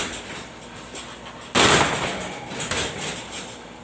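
Ube pandesal dough being kneaded by hand on a floured plastic sheet over a wooden table. A loud thump comes a little under two seconds in and trails off over most of a second, with lighter knocks and rubbing before and after.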